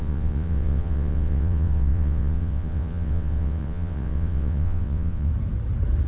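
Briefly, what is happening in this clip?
A car being driven.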